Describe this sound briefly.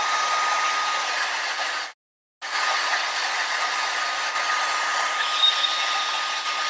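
Hair dryer blowing on a wet watercolour painting to dry it.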